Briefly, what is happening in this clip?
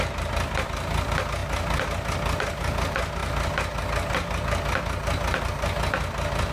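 Tractor engine running steadily, powering the hydraulics of a forestry crane.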